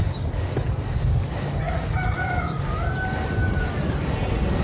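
A rooster crows once, a drawn-out call of about two seconds that starts a little over one and a half seconds in, over a steady low rumble.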